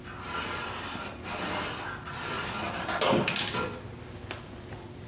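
Steel sill panel being trimmed by hand along its bottom edge: a few rough scraping strokes, then a quick cluster of loud metallic knocks a little past halfway.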